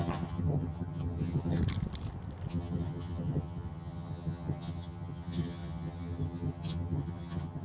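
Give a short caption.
Aerosol spray-paint can hissing in a string of strokes with short breaks between them as letters are painted on a concrete wall, among scattered clicks and knocks.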